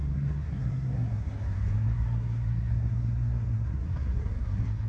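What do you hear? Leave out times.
Off-road Jeep engine running at low revs while crawling over rock, its pitch rising and falling slowly with the throttle.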